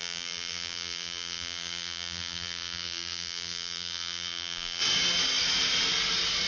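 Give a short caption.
Syma S026G toy Chinook-style RC helicopter in flight: a steady high-pitched whine from its small electric motors and twin rotors, swelling louder and easing off as it moves about.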